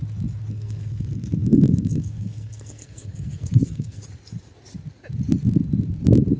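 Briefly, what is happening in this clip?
Dull, irregular thuds of a horse's hooves on grass as it canters loose around a pen.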